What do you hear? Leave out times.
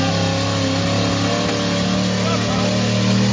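Chevy pickup truck engine revving hard while driving through a mud pit.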